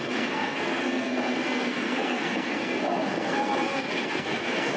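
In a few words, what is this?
train coaches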